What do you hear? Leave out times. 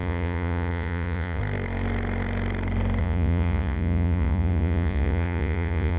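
Motor and propeller of a small camera-carrying aircraft running loud and steady in flight. Its pitch steps up and down a few times as the throttle changes.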